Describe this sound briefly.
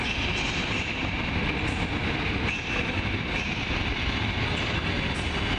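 Passenger coaches of a locomotive-hauled train rolling past close by, a steady loud rumble of wheels on rails with repeated clicks over the rail joints.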